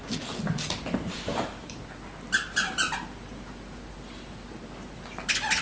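A boxer puppy playing with a squeaky toy: three short squeaks about two and a half seconds in, between bouts of rustling and scuffling that grow busier near the end.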